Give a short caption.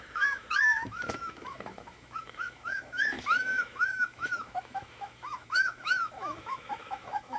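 A litter of 24-day-old puppies whimpering and squeaking.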